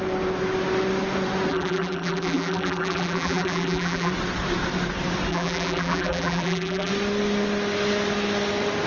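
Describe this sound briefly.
CLAAS Jaguar 980 self-propelled forage harvester running under load while chopping corn: a steady machine whine over a deep hum.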